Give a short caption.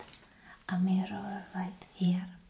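A woman speaking softly in a whispery voice, in short phrases.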